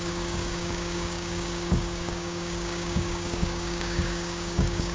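A computer mouse clicking about six times at uneven intervals over a steady low hum.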